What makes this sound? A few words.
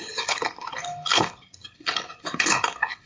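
packaging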